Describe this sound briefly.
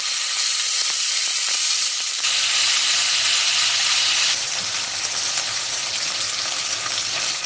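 Almonds and chicken fillets frying in oil in a stainless steel pot.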